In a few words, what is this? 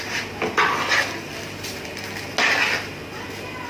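cutlery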